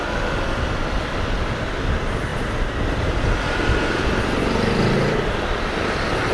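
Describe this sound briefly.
Road traffic heard while riding along a busy city avenue: a continuous rumble of engines, tyres and wind.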